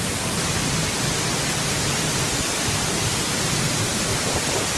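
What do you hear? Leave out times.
Steady roar of a waterfall heard close up, a dense rushing hiss across all pitches.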